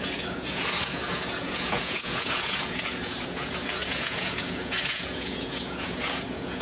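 A person chewing a mouthful of sandwich close to the microphone: irregular soft wet smacks and clicks. A faint steady hum runs underneath.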